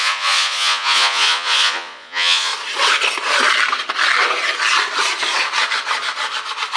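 Putty blade scraping over a dried first coat of wall putty in rapid repeated rasping strokes, knocking down ridges and rough spots to level the wall before the second coat. The scraping pauses briefly about one and a half seconds in and tails off near the end.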